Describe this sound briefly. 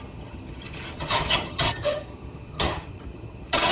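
Dishes, pots and cutlery clinking and clattering as they are handled, in scattered knocks.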